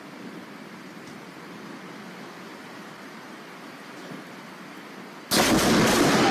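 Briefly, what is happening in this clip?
Steady hiss of rain during a thunderstorm.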